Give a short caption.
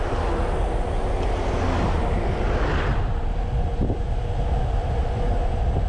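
Wind buffeting the microphone and tyre hum of a Brompton folding bike speeding downhill, with a steady whine running under a heavy low rumble.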